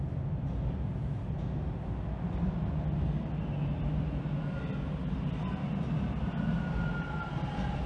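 TTC subway train pulling into the station: a loud, steady low rumble, with thin high whining tones coming in about halfway through as it slows.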